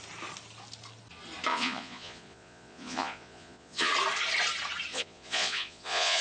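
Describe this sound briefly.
Kitchen preparation sounds in and around a large stainless-steel stockpot.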